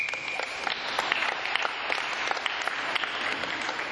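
Spectators clapping steadily after a referee's long whistle blast, which cuts off about half a second in. The whistle marks the end of the bout.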